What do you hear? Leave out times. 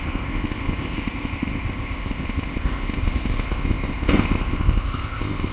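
Honda supermoto motorcycle engine running as it is ridden.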